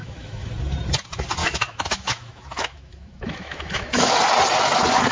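Plastic toys being crushed under a car tyre: a run of sharp cracks and crunches, then a loud spell of grinding crunch near the end, over the low sound of the car's engine running.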